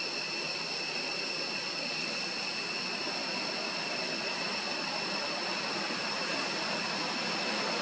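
Steady outdoor ambience: a constant high-pitched insect drone over an even hiss, growing a little louder near the end.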